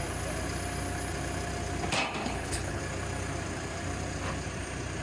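Telehandler's diesel engine running steadily at low revs, with a single sharp knock about one and a half seconds in and a faint click just after.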